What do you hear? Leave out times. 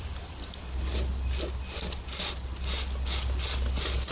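An XR10 RC rock crawler climbing a granite crevice.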